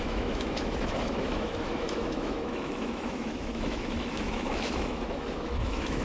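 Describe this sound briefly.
Mountain bike ridden along a dirt trail: steady rolling noise from the tyres and rattle of the bike, with a few sharp knocks over bumps.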